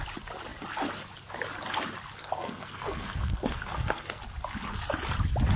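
Pool water splashing and sloshing around a person moving their arms waist-deep, with a low rumble that swells loudest near the end.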